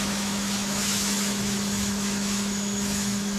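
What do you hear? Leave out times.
Pressure washer running steadily: a constant motor hum under the hiss of the high-pressure spray hitting wet concrete.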